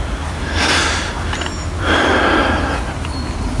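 A person breathing close to the microphone: a short breath in about a second in, then a longer breath out about two seconds in.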